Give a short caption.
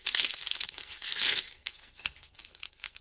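Cellophane wrappers of trading-card cello packs being torn open and crinkled by hand, in four spells with quieter pauses between.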